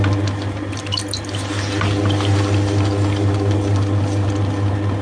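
Electric potter's wheel humming steadily while a lump of wet clay is centred by hand on the spinning wheelhead, with small wet squelches, drips and ticks of slip under the pressing hands.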